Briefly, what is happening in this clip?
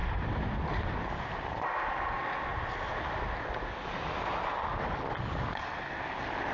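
Ice-hockey skates scraping and gliding on the ice, heard close up from the skating player, with scattered sharp knocks of sticks and puck and occasional voices on the ice.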